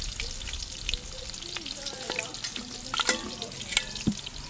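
Food sizzling in hot oil in a frying pan on a wood fire, with a few sharp clicks of a spoon against the pan as it is stirred in the second half.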